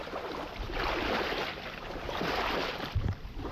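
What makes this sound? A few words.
wading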